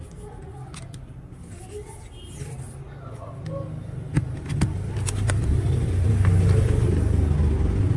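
A low rumble that swells from about halfway through and stays loud to the end, with a few sharp clicks as a smartphone is handled.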